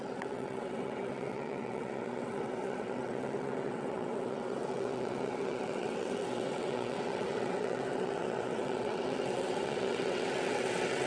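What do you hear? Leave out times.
Heavy truck's engine running under load, growing gradually louder.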